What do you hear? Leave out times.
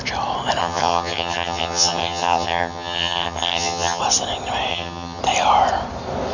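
A woman whispering in short, breathy phrases, with scattered light clicks.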